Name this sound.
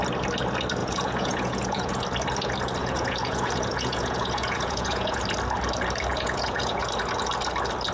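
water fountain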